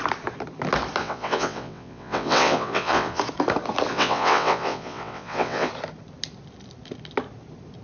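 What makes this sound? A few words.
plastic bag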